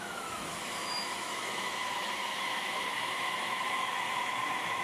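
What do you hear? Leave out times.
Electric commuter train's traction motors whining over rail and wheel noise as it moves slowly through the station.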